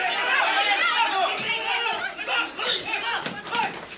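Several people talking over one another in a scuffle, a jumble of overlapping voices.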